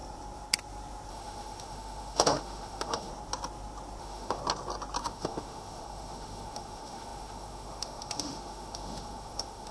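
Scattered light plastic clicks and taps, the loudest cluster about two seconds in, over a steady electrical hum.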